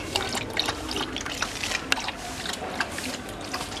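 A dog lapping water from a plastic tub: a quick, uneven run of wet laps, several a second.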